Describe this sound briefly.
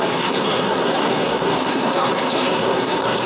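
Spatula stirring and tossing spaghetti through a creamy sauce in a simmering nonstick skillet: a soft, wet stirring and sizzle with a few light knocks of the spatula against the pan.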